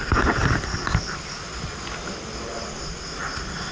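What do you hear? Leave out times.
Footsteps on a floor strewn with broken tile pieces.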